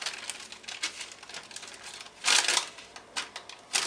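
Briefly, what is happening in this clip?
Sheet of baking parchment rustling and crinkling as it is handled and peeled away from a layer of butter on dough, in quick irregular crackles.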